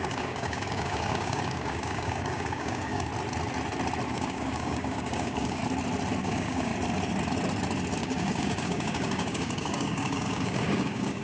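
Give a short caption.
Drag race car engines idling steadily.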